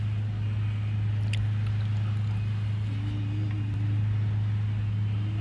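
A loud, steady low hum, with a brief high chirp about a second in.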